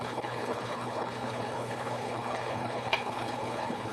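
Steady, fan-like mechanical hum and hiss. About three seconds in comes a single short click as a wooden spoon is set down on the glass pot lid.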